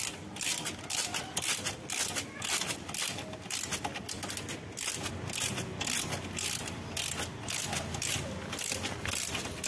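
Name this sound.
ratchet wrench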